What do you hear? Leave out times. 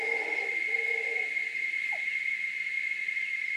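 Evening tropical forest chorus: a steady, high-pitched drone of insects on one pitch.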